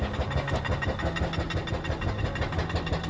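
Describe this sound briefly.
A vehicle engine running at low revs: a steady, fast, even low chug.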